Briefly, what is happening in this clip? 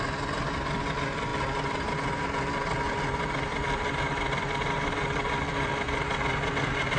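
3D-printed model steam traction engine running on an electric motor, its plastic crank, rods, valve gear and gears making a fast, even knocking pitter-patter that sounds like a real engine. It belt-drives a toy Wilesco Ferris wheel.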